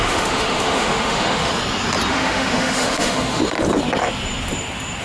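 Wind buffeting the microphone, a steady low rumble, with a brief cluster of knocks against the plastic kayak hull and paddle about four seconds in.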